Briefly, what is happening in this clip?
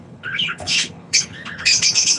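Budgerigars squawking and chirping.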